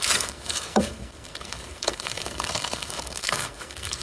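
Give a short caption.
Handling noise of building a log wall: a plastic sack rustling and moss being torn and packed between logs, with footsteps on soil.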